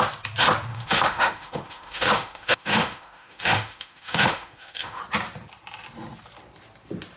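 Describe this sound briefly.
Kitchen knife slicing spring onions on a wooden cutting board.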